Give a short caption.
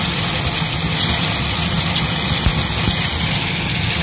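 Water boiling hard in a small metal saucepan on a gas stove: a steady bubbling rush.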